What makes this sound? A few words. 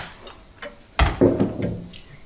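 tableware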